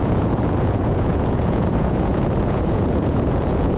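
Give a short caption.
KTM motorcycle cruising at a steady road speed, its engine and the rush of wind over the microphone making one even, unbroken noise with no gear changes or revs.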